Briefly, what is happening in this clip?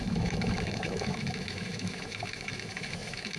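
Water heard underwater through the camera: a steady low hiss.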